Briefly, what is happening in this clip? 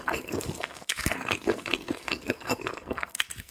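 A person chewing and biting spicy braised pig's feet (bul-jokbal), close-miked, as a dense run of small clicks and smacks.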